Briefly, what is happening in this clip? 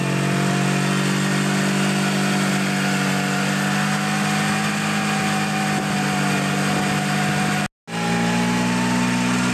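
Ockelbo snowmobile's two-stroke engine running at a fast idle on its first run after five years in storage.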